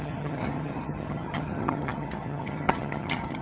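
Tennis rally on a clay court: a few sharp pops of racket striking ball, the loudest about three seconds in, over steady outdoor background noise.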